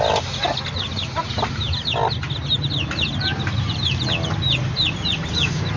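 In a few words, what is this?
chicks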